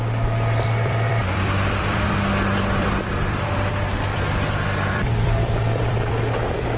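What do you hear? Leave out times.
Diesel engines of heavy construction machinery, concrete mixer trucks and a road grader, running in a string of short cuts.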